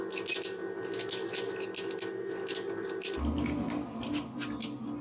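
Quick, irregular clicks and light knocks of metal bolts, tools and the grinder body being handled as an angle grinder is fitted to a plywood mounting plate. The clicks are thick for the first three seconds or so and sparser after.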